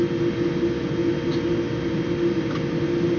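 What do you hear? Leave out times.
Boeing 787 cabin noise while taxiing: a steady drone from the idling jet engines with a constant hum, heard from inside the cabin, and a few faint clicks.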